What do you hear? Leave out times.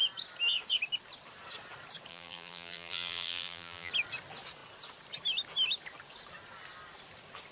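Dense forest birdsong from several birds at once: a constant run of quick chirps, trills and whistles, over a faint steady rush of running water.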